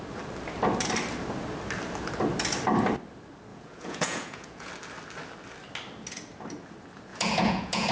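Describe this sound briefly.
Torque wrench ratcheting as the front brake caliper bolts are tightened to 55–60 ft-lb.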